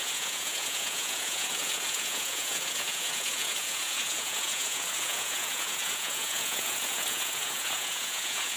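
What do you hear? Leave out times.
Heavy rain pouring steadily onto a paved lane and the water pooled on it, a dense, even hiss with no break.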